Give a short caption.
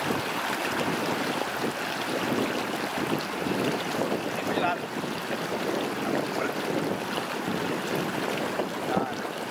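Shallow mountain river rushing over rocks close by: a steady, even rush of water.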